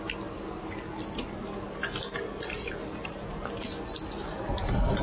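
A person chewing a mouthful of soft burrito with wet, smacking mouth clicks. Near the end there is a louder bite into the flour-tortilla burrito.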